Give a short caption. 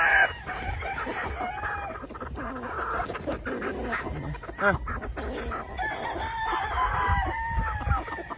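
Several gamefowl roosters crowing in turn.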